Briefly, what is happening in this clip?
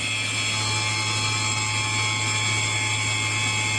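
Walter Helitronic Power CNC tool grinder running under power: a steady high-pitched whine of several tones over a low hum.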